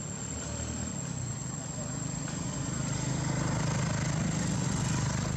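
A low, steady rumble that swells to its loudest about four to five seconds in, then eases a little.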